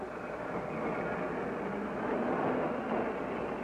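Streetcar rumbling past, a dense steady noise that swells towards the end.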